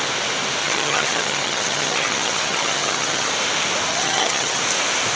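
Steady wash of surf running up a shallow sandy beach, with a few faint distant voices calling out about a second in and again about four seconds in.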